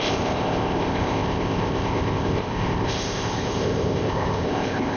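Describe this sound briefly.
Diesel city transit bus running under way.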